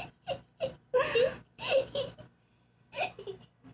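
Children's voices in a string of short bursts, giggling and brief unclear vocal sounds, with a pause of about half a second near the end.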